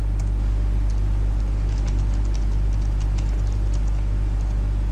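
Computer keyboard typing: faint keystroke clicks at an uneven pace over a steady low electrical hum.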